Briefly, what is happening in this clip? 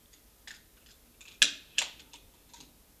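Precision fibre-optic cleaver being handled: a series of light clicks and snaps from its clamp lid and top clamp lever.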